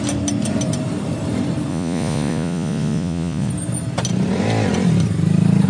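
Motor vehicle engines running, one revving up and back down about four and a half seconds in, growing louder near the end. Light metal clinks of tools being handled come at the start, with a single sharp click about three and a half seconds in.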